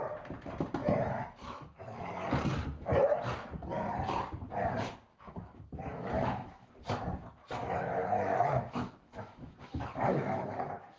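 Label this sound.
dog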